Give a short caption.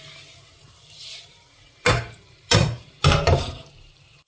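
Butter and seafood sizzling in a nonstick frying pan.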